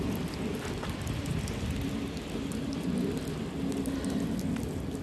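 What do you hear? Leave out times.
Wet snow falling and pattering, with scattered light ticks over a low, steady noise.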